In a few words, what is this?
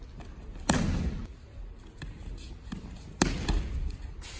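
breakfall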